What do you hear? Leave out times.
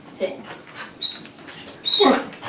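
A 12-week-old puppy whining in several short, high-pitched whimpers while it holds a sit.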